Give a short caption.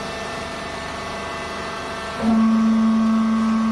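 Vertical hydraulic baler's electric motor and hydraulic pump running with a steady hum.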